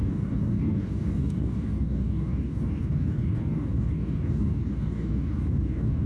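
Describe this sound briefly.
Cabin noise of a Boeing 737-800 on its takeoff roll and climb-out: the CFM56-7B engines at takeoff thrust make a loud, steady, deep rumble, heard from inside the cabin over the wing.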